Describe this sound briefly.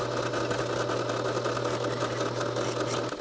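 Benchtop drill press running with a steady motor hum as its bit drills handle-pin holes through a leaf-spring steel knife blank.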